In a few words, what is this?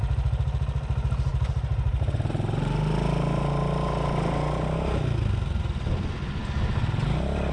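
motorcycle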